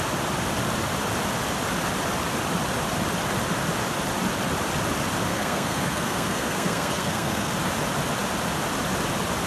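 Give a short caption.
River rapids rushing over boulders: a steady, unbroken rush of water.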